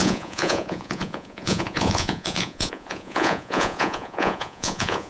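Irregular clicks, taps and knocks of a metal doorknob set being fitted onto an interior door: the knob halves and latch mechanism rattling and clicking as they are pushed together and handled.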